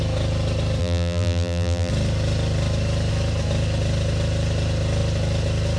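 ITC 7800 AVR diesel generator running steadily, an even low engine hum with no change in speed.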